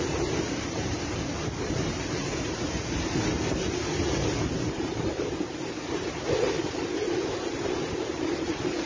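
Typhoon-force wind gusting hard, surging and easing, with the gusts buffeting the phone's microphone. The sound drops out for an instant just at the start, at an edit.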